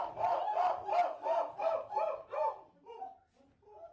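Performers' voices making short, repeated calls that rise and fall in pitch, about three a second, tailing off and dying away about three seconds in.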